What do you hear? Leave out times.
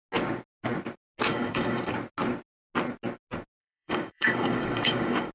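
Close-miked chewing of a mouthful of food: irregular short, wet mouth sounds.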